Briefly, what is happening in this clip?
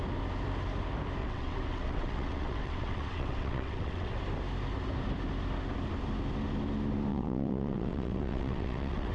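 BMW R1200GS boxer-twin engine running at road speed, with wind on the microphone.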